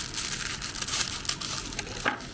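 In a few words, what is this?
plastic bag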